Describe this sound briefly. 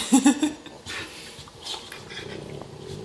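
A Great Dane and a Boxer play-fighting.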